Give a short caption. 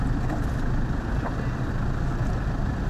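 An engine running with a steady low hum, under constant outdoor noise.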